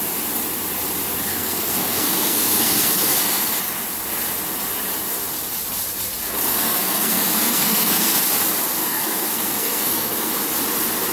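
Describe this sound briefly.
Automatic rollover car wash at work: a steady hiss of water spray and the whirr of its rotating brushes.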